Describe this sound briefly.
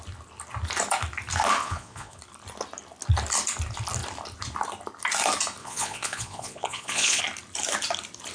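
Pit bull chewing raw meat and licking its mouth close to the microphone: a continuous, irregular run of wet mouth clicks with occasional low thumps.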